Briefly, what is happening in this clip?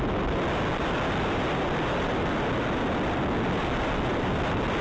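Loud, steady wind rushing over the microphone of a camera on a mountain bike speeding downhill on a loose gravel track.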